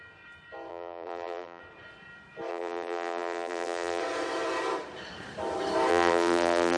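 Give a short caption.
Siemens locomotive's horn sounding the grade-crossing pattern of long, long, short, long blasts, with one more long blast, the loudest, as the train passes, its running noise building under it. Before the horn starts, a level-crossing bell rings steadily.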